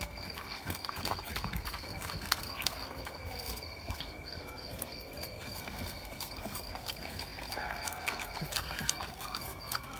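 Pit bull eating chicken and rice from a steel bowl: a run of quick, irregular smacking and chewing clicks as he gulps the food.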